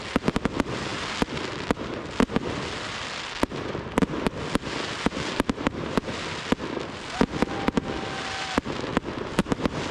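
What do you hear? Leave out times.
Aerial fireworks display: a rapid, continuous stream of shell bursts and crackling stars.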